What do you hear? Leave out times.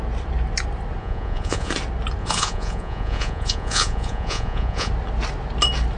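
Crisp crunching and chewing of a raw cucumber chili pepper being bitten and eaten, with scattered sharp crunches.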